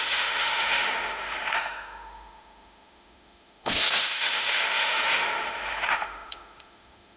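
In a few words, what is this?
rifle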